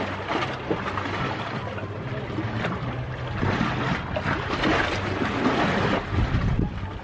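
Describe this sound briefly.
Sea water sloshing and splashing around a swimmer and metal ladder steps, with wind buffeting the microphone in irregular gusts.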